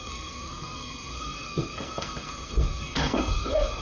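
Scattered knocks and thuds, with one loud sharp bang about three seconds in, over a faint steady whine.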